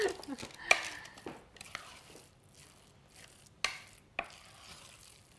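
Kitchen clatter of cookware and utensils on a countertop: a few sharp knocks in two pairs, with quieter handling noise between.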